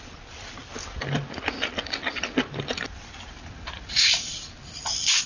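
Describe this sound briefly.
A plastic cola bottle being handled and its cap twisted open: a run of small crinkles and clicks from the plastic.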